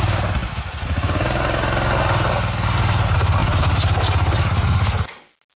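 Small motorcycle engine running steadily with a fast, even pulse, then stopping abruptly about five seconds in.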